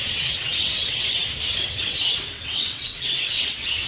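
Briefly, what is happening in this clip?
A flock of budgerigars chattering and warbling nonstop, many birds at once, making a dense, busy twittering with no pauses.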